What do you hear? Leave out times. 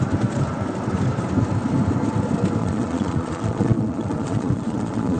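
Cessna 172's piston engine and propeller running at low power in the cockpit on short final.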